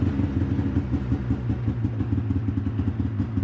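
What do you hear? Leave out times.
A 2011 Polaris Switchback Assault 800's two-stroke twin engine idling steadily through its stock exhaust, just after starting.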